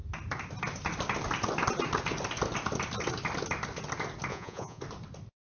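Audience applauding, starting about a third of a second in and cutting off suddenly near the end.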